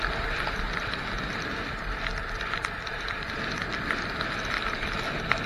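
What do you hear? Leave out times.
Skis sliding over snow on a downhill run.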